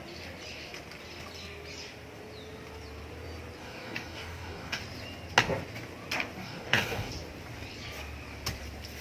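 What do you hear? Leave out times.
A long-handled garden hoe chopping into soil.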